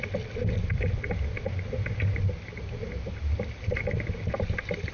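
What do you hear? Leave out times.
Double-bladed kayak paddle strokes with water splashing and slapping against the hull of a sit-on-top fishing kayak in choppy water, over a low wind rumble on the microphone.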